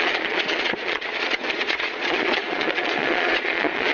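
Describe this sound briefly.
Rally car engine working hard, heard from inside the cabin, its pitch rising and falling as the driver changes speed, over a steady rush of tyre and road noise with many sharp clicks and rattles of loose gravel striking the car.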